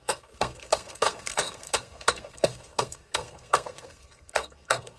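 Steel rock hammer chipping at the rock wall of a mine tunnel in a steady run of sharp strikes, about three a second, to knock loose a rock sample.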